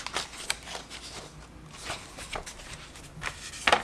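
Comic books being handled on a wooden table: light paper rustles and page flicks, with a sharper knock near the end as a comic is set down.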